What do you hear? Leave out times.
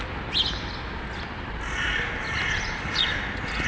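Crows cawing, a run of separate calls with pauses between them.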